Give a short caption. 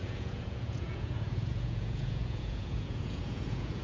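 Motorcycle engine of a Philippine tricycle (motorbike with sidecar) running with a steady low rumble as it rides slowly through town traffic.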